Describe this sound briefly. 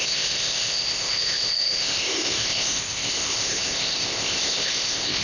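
Covered hopper cars of a CSX freight grain train rolling past close by: a steady, loud rolling noise of steel wheels on rail, with high-pitched wheel squeal coming and going.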